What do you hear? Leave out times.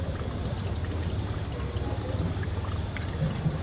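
Steady outdoor background noise.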